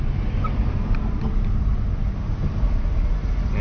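Car cabin noise while driving slowly in heavy traffic: a steady low rumble of engine and road noise heard from inside the car.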